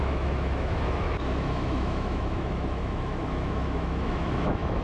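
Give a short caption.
Honda scooter riding along at a steady speed: the engine running under steady wind and road noise on the rider's microphone.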